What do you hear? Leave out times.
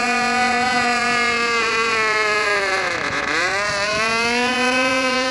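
Model airplane engine being started: several sharp clicks as the propeller is flipped.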